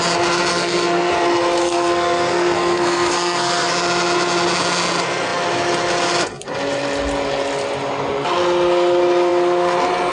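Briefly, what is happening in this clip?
Hand-held immersion blender running, puréeing a large pot of cooked pumpkin soup: a steady motor whine.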